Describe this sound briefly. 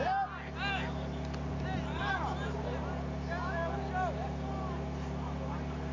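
Scattered shouts from lacrosse players and spectators, heard over a loud, steady low mechanical hum.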